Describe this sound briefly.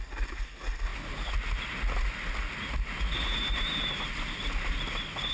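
Windsurf board planing over choppy water: wind buffeting the rig-mounted camera's microphone, with water rushing and hissing past the board and low thumps from the chop.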